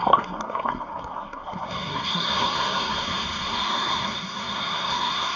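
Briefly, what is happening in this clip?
Scuba diver breathing through a regulator underwater.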